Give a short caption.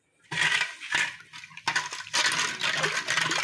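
A steel ladle stirring sugar into milk in a steel pot, scraping and clinking rapidly against the bottom and sides. A couple of short scrapes come first.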